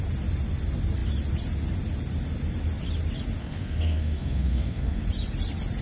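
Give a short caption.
Steady, high-pitched drone of insects, with a few faint bird chirps over a low rumble.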